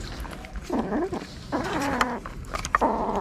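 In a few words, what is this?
cat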